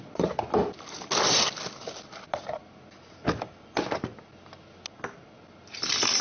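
Unboxing handling sounds from a cardboard keyboard box and a clear plastic dust cover: a string of light knocks and clicks, with two longer rustling scrapes, one about a second in and one about six seconds in.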